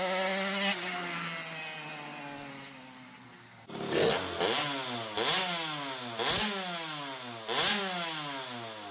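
KTM 85 two-stroke engine on a custom quad bike revving. The note first climbs, then falls and fades away. Then, starting abruptly a little under halfway, it revs up over and over, each climb in pitch ending in a sharp drop about every second and a half.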